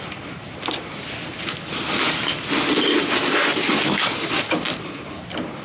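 Handling noise from lining up plastic drain-plug housing parts around a screwdriver: a few light clicks, then a louder stretch of rubbing and scraping in the middle.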